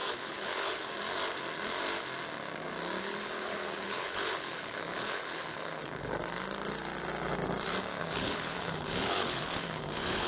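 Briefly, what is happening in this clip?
Vehicle engine with a loud exhaust revved again and again in quick blips.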